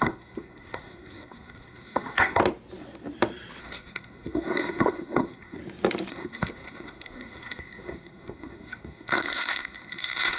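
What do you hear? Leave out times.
Wooden lamp-stand pieces being handled and pushed together, giving scattered light wooden clicks and knocks.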